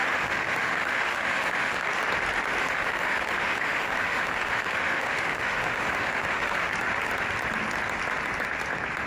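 Audience applause, a dense steady patter of many hands clapping that fades slowly over the stretch.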